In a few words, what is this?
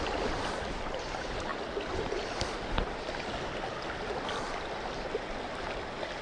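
river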